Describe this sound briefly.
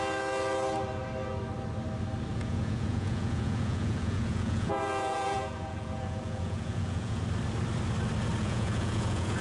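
Freight train locomotive air horn sounding the grade-crossing signal: a long blast, a short one.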